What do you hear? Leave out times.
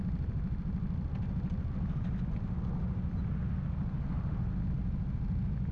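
Small scooter engine idling with a steady low drone, picked up through the camera's makeshift mount on the scooter itself, so the engine's vibration comes through strongly.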